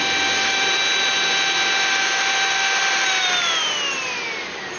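Hand mixer's electric motor and beater gears running with a steady high whine on a test run after the wobbly-drive repair. About three seconds in it is switched off, and the whine falls in pitch as the motor spins down.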